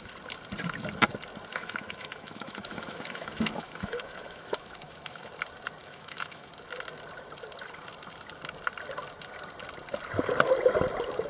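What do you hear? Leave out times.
Underwater sound picked up by a camera held below the surface at a coral reef: water movement with a constant crackle of many small clicks.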